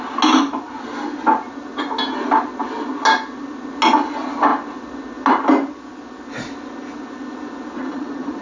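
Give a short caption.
Mugs and glassware being handled in a kitchen, with irregular knocks and clinks as they are taken out and set down.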